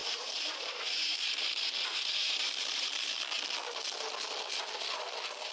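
A metal band playing live at full volume, with distorted electric guitars, bass, drums and shouted vocals merging into one dense, unbroken wash. Heard from the crowd through a small camera's microphone, it sounds thin and harsh, with no bass.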